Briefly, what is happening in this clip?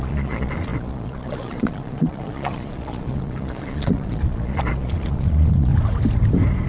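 Wind rumbling on the microphone while out on a kayak on calm water.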